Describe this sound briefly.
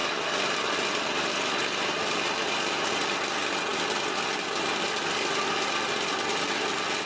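Small feed pellet mill and its electric drive motor running steadily under load while corn is fed through it, a loud, even mechanical whirr that does not change.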